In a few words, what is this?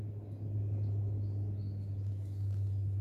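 rumble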